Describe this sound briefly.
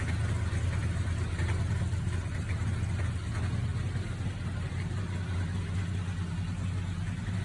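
Radial aircraft engine mounted on a custom hot rod, running with a steady low rumble.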